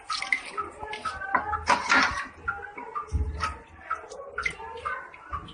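A metal ladle dipping into a metal pot of paya gravy and pouring it into a ceramic bowl: clinks and knocks of the ladle on the pot and the splash of the poured gravy, with one loud clank about two seconds in.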